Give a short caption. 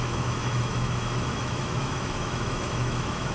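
Steady low hum with a hiss from an electric potter's wheel running while a clay pitcher is shaped on it.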